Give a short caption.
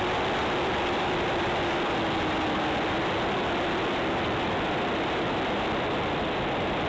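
Loud, steady rush of airflow over the microphone of a camera mounted on a glider in flight. Beneath it, a faint engine drone drifts slowly up and down in pitch.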